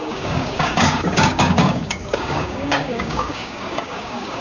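Stainless steel noodle strainer and bowls clanking and knocking as freshly boiled noodles are drained and tipped into bowls, with water running off. Several sharp metal knocks come in the first two seconds.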